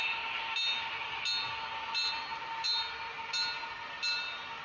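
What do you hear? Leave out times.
Märklin H0 model of the DB class 491 'Glass Train' railcar running along the layout track.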